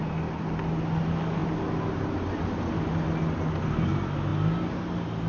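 A Mk2 Ford Fiesta's four-cylinder engine runs at low revs as the car pulls slowly away, giving a low, steady note that shifts up in pitch briefly about three and a half to four and a half seconds in.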